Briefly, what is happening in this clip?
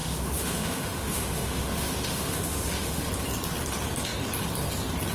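Raindrops dripping into a basement: many small irregular drips and plinks over a steady low rumble.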